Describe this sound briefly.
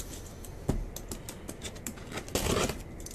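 A cardboard case of trading-card boxes being handled and opened: a run of short cardboard scrapes and rustles, with sharp clicks and knocks between them.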